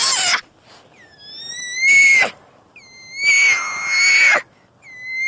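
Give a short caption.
Orangutan calling.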